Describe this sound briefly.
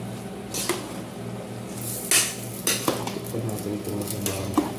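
A metal utensil knocking and scraping against a large aluminium pot as wet noodles and vegetables are lifted and tossed.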